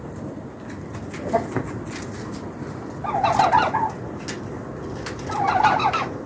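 Chickens clucking in two short bursts, about three and a half and five and a half seconds in, with faint clicks between.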